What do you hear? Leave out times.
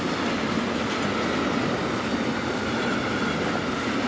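A long freight train of tank wagons rolling past at speed.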